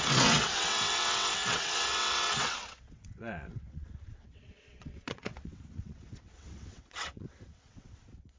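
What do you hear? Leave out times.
Makita cordless rotary hammer running with its bit down into the frozen water trough, chipping and breaking up thick ice. It runs in three long bursts.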